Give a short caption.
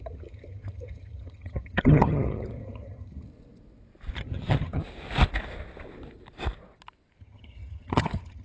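Muffled water sound through an underwater camera housing.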